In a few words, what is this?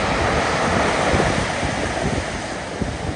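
ocean waves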